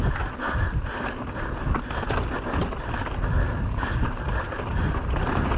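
Downhill mountain bike rattling over rough trail at speed, with wind rushing on the microphone: a loud, uneven rumble broken by frequent small jolts.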